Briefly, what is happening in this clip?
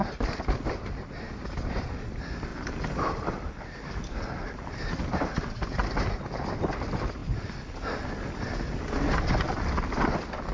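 Mountain bike descending a dirt and rock trail at speed: tyres rumbling and scrabbling over the ground, with frequent knocks and rattles from the bike over bumps, and wind buffeting the microphone.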